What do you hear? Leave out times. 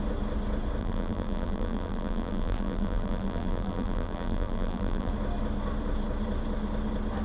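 Mercedes-Benz Citaro facelift city bus idling while standing still, heard from behind at the engine end: a steady engine drone with a strong, even hum.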